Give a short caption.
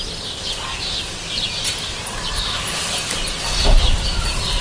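Kittens clambering in a wicker basket: claws scratching and catching on the woven wicker in quick light scrapes and clicks.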